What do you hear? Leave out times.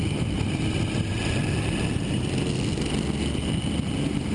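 Suzuki V-Strom 1000 motorcycle under way, its V-twin engine running beneath a steady rush of wind and road noise.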